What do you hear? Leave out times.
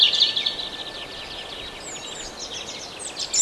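Woodland birdsong from several birds.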